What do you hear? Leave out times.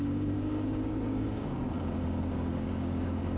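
Dirt bike engine under way, its pitch climbing and dropping several times as the rider works the throttle through the gears, over a steady rush of noise.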